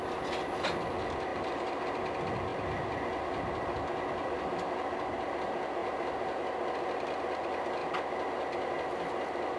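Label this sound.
diesel locomotive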